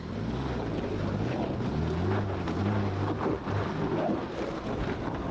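Lifted first-generation Subaru Forester's flat-four boxer engine working at low speed as it crawls over a rocky, leaf-covered trail, the revs rising and falling a few times, over a steady rough noise of tyres on the ground.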